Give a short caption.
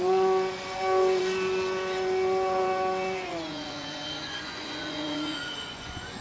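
Electric motor and propeller of a Carbon-Z Yak 54 3x radio-controlled plane, a steady whine with a clear pitch.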